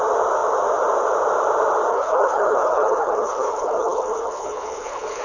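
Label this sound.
noise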